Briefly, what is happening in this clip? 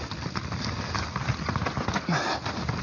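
Nukeproof Mega full-suspension mountain bike riding down a wet, rough trail: a continuous noisy clatter of tyres over dirt and rocks, with many sharp knocks and rattles from the chain and frame.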